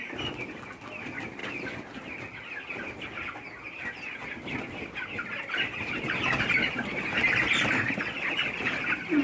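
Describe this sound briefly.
A large flock of 20-day-old chicks in a poultry shed, hundreds of birds peeping and cheeping continuously in a dense overlapping chorus.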